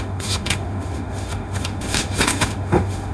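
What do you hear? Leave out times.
Oracle cards being drawn from the deck and laid down on the spread: a few crisp card snaps and slaps.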